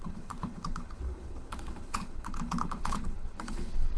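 Keystrokes on a computer keyboard: a short command typed in quick, irregular clusters of clicks.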